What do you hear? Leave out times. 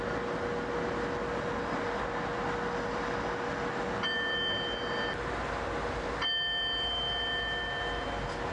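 Steady running noise of a Class 92 electric locomotive on the move, heard from inside its cab, with a steady whine throughout.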